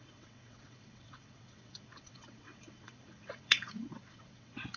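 Close-up chewing of chicken wing meat: faint wet mouth clicks, with a sharper click about three and a half seconds in and a few more near the end.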